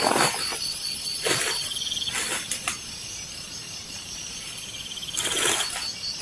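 Insects chirping in the dark forest: a steady, evenly pulsing high trill. Several soft rustles or scrapes break in over it.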